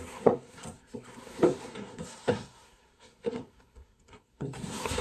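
Paper kamishibai picture cards being handled and slid against a wooden kamishibai stage: a string of short rustles and knocks, then a longer sliding rustle near the end.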